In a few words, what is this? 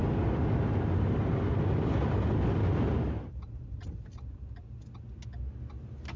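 pickup truck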